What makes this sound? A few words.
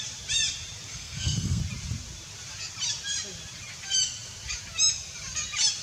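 animal calls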